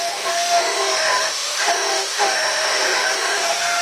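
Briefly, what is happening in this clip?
Electric jigsaw cutting curves in thick pine board.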